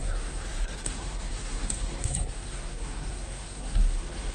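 A few scattered faint clicks from a computer mouse, the last and loudest about four seconds in.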